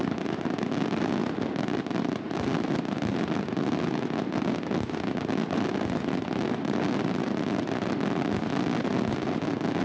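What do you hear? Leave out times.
Senatore Italian daytime fireworks: a dense, continuous barrage of salute bangs and crackling bursts. The reports come so fast that they merge into one unbroken rattle.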